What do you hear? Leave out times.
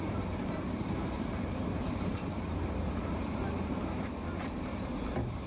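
Large Caterpillar hydraulic excavator's diesel engine running steadily under load as it digs and loads rock, with a few knocks of rock against steel.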